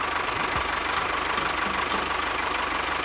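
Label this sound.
tractor engine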